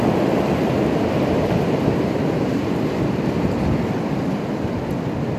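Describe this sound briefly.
Damaging high wind, gusting past 60 mph, rushing through bare trees as a steady roar.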